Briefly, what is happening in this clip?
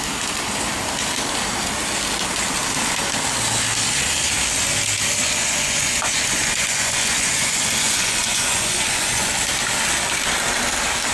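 Small electric N-scale model trams running on the layout's track: a steady hiss with scattered faint clicks.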